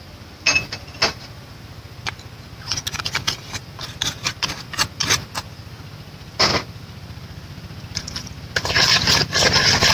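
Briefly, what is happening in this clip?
Kitchen handling sounds in a plastic basin.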